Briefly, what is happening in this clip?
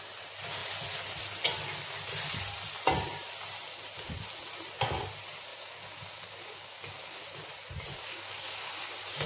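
Tomatoes, onions and spice powder sizzling in hot oil in a metal wok while being stirred with a spatula, with a steady frying hiss and occasional knocks and scrapes of the spatula against the pan.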